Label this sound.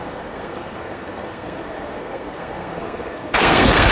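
cracks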